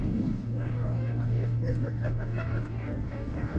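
Steady low drone in an airliner's cabin as it taxis after landing, the jet engines at idle, with voices talking over it.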